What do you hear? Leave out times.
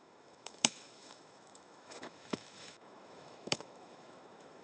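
A series of sharp, short strikes, about eight at uneven intervals.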